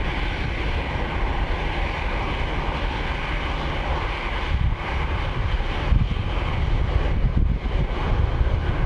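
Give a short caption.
Boeing 737-500's CFM56-3 turbofan engines at takeoff thrust, a steady loud roar as the jet lifts off and climbs away.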